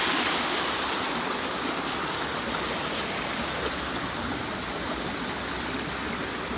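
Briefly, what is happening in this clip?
Small mountain stream running shallow over rocks and splashing down a little cascade.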